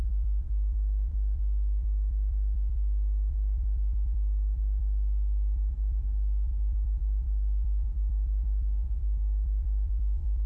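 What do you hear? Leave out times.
Steady low electrical hum, a mains buzz with a ladder of overtones, holding constant throughout.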